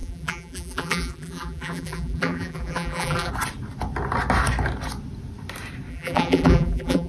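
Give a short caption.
Hands handling a watch and its cardboard presentation box: scattered scrapes, rustles and light knocks of the box and its cushion on a table top.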